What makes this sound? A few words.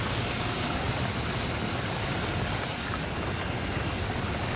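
rain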